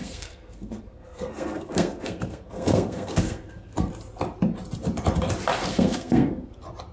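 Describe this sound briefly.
Cardboard box and packaging being handled while a vacuum cleaner is unboxed: irregular rustling, scraping and knocking.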